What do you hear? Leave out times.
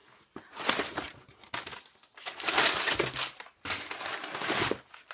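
Packaging rustling and crinkling in several bursts as books are pulled out of a shipping box.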